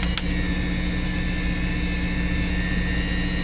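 Fishing boat's engine running steadily: a low hum with a thin, steady high whine over it. Two short clicks come just under half a second in.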